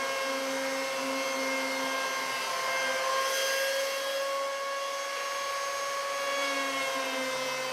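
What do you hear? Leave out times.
Handheld electric power planer running, a steady high motor whine, as it cuts a 45-degree chamfer along the edge of a plywood boat transom.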